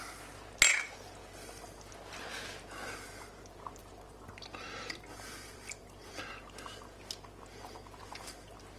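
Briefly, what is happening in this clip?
Thick barbecue sauce pouring and dripping from an upturned bottle into a pot of soup.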